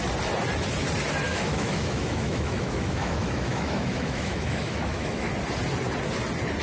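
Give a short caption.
Cruise ship colliding with a quay and a moored river boat, heard as a loud, continuous rumbling noise with wind buffeting the phone microphone. People's voices shout faintly through it.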